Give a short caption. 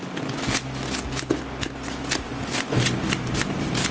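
Knife chopping freshly fried, flour-coated tilapia into cubes on a cutting board: a run of irregular sharp knocks over a steady low hum.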